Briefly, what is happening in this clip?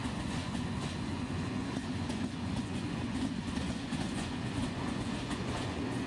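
Locomotive-hauled TER Corail passenger coaches rolling past and gathering speed, their wheels clacking over rail joints over a steady rumble.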